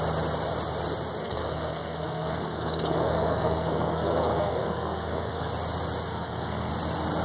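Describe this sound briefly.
Crickets trilling steadily at a high pitch.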